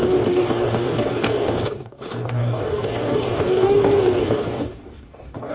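Electric sewing machine stitching unthreaded through a sheet of paper in short runs, the motor whine rising and falling with speed. It stops briefly about two seconds in and again near five seconds, then starts again just before the end.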